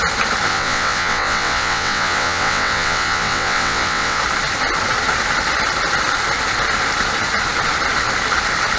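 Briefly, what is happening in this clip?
Small waterfall pouring onto river rocks close by.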